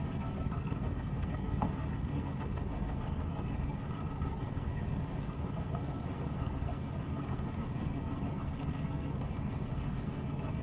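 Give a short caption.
Silverton motor yacht's engine running steadily at low speed, heard through the hull, with water washing along the side of the boat.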